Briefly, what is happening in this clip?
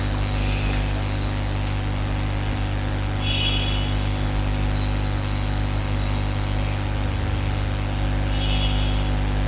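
Steady electrical mains hum with a layer of hiss from the recording chain; no other sound stands out.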